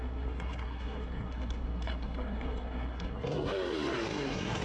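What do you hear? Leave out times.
Chainsaw idling steadily.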